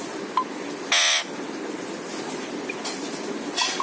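An Alexandrine parakeet gives one short, harsh screech about a second in, then a weaker squawk near the end, over a steady low background hum.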